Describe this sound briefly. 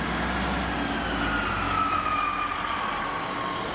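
Class 153 diesel railcars running past along the platform: a low engine rumble under a whine that slowly rises in pitch.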